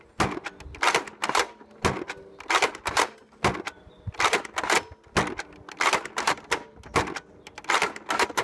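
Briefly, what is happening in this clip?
Nerf Longshot spring-powered bolt-action blaster being fired over and over: sharp plastic clacks of the bolt pulled back and pushed forward.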